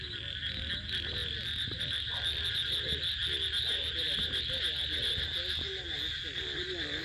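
Frogs and toads calling together in a dense chorus after rain. A steady high trill runs under many lower croaking calls that rise and fall. A few soft thumps come near the end.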